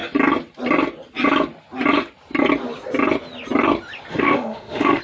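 Nursing sow grunting in a steady rhythm, about one grunt every half second or so, as her litter of newborn piglets suckles. Regular grunting like this is how a sow calls her piglets to the teats and accompanies milk letdown.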